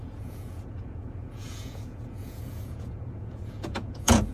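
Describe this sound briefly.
Steady low rumble of the truck's Duramax 6.6L V8 turbo-diesel idling, heard inside the cab.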